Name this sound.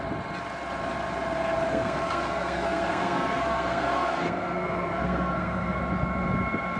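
motor grader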